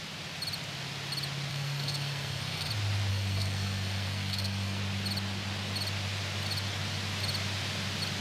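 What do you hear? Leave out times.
Outdoor background.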